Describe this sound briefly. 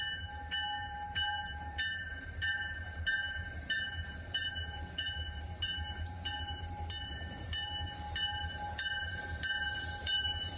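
Canadian Pacific diesel freight locomotives approach and pass close by, their engines giving a steady low rumble.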